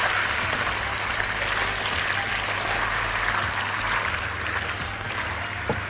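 Steady sizzling hiss from a hot pan just taken off the heat, as penne with sausage in béchamel sauce is stirred with a silicone spatula.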